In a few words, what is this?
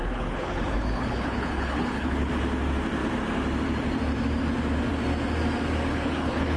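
train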